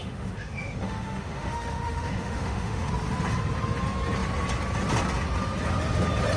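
Road and traffic noise heard from a moving e-rickshaw: a dense low rumble, with a thin whine that rises slowly in pitch from about half a second in, the whole growing gradually louder.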